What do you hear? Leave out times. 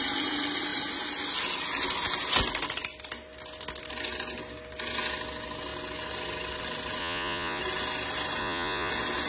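Turning gouge cutting into a wooden disc spinning on a wood lathe: a steady scraping hiss of shavings being peeled off, with a steady hum beneath.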